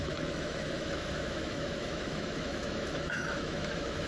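Tata truck's diesel engine idling steadily, heard from inside the cab, with one brief louder sound about three seconds in.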